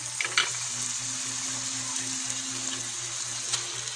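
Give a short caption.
Meat and vegetable sauce sizzling in a frying pan while a wooden spatula stirs it, knocking and scraping against the pan now and then.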